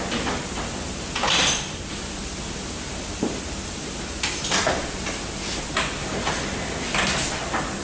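Timber sliding door with an auto-locking hook lock and soft-close slide being worked along its track: a series of sharp clicks and knocks from the lock and panel, the loudest about one and a half seconds in and another about four and a half seconds in, over a steady hiss.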